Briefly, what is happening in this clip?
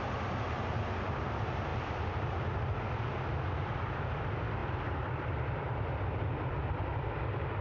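Airbus A330 twin-engine jet airliner on its takeoff roll, both turbofan engines at takeoff power.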